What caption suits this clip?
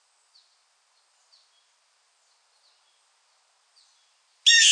Blue Jay 2 - Grand Pre - Wolfville NS
Blue-Jay, nature